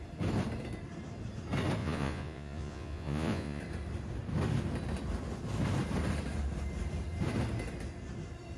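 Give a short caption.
Double-stack intermodal freight train rolling past.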